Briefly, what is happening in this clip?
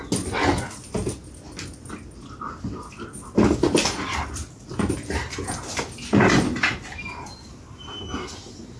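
Doberman pinscher playing with a chew toy: a scatter of short, irregular dog noises.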